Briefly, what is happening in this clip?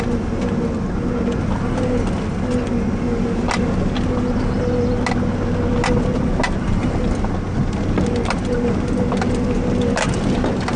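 2002 GMC Sonoma ZR2's 4.3-litre V6 running steadily, heard from inside the cab, with frequent sharp knocks and rattles as the truck jolts over a rough dirt trail.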